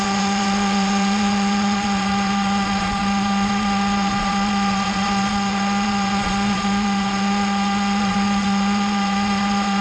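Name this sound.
drone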